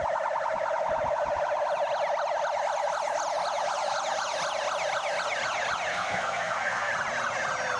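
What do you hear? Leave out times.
Police escort sirens.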